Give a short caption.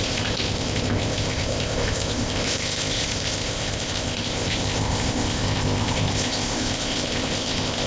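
Pork pieces frying in oil with sesame seeds in a nonstick pan: a steady crackling sizzle.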